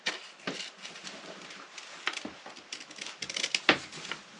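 Scissors snipping through a sheet of paper: a handful of short, irregular snips, with a louder knock near the end.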